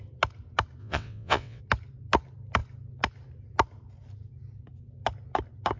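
Hatchet chopping into a split wedge of soft tulip poplar, hollowing out its inner corner: quick sharp strikes about two and a half a second, a short pause about four seconds in, then a few more strikes.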